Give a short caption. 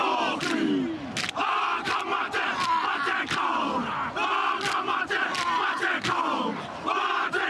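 A rugby team performing a haka: a group of men shouting and chanting the Māori war cry in unison, with frequent sharp slaps and stamps.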